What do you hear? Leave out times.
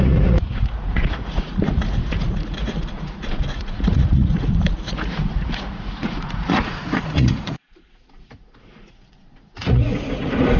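Tractor cab sounds broken by cuts. First comes clicking and knocking from handling gear in the cab over a quieter background.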